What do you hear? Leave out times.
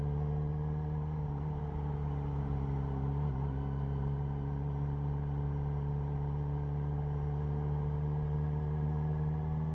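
Motorcycle engine running under way at low town speed.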